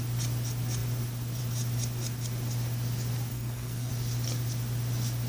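Sharpie permanent marker rubbing over the steel bevel of a plane iron in short quick strokes, about three a second with a brief pause early on. It is inking the edge so the sharpening stone's contact will show. A steady low hum runs underneath.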